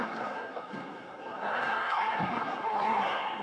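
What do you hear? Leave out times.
Game noise in an echoing sports hall during a floorball match: players calling and shouting to each other, over knocks and squeaks from play on the court floor.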